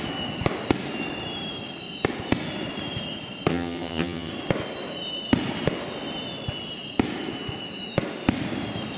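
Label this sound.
fireworks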